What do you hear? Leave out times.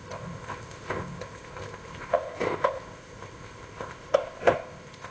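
Tofu skin sheets shallow-frying in oil in a nonstick pan with a faint sizzle, while a metal fork and wooden chopsticks tap and scrape against the pan in a scattering of sharp clicks as the puffed-up sheets are pricked and pressed down.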